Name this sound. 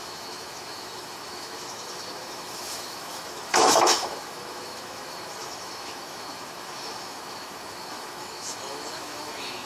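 knock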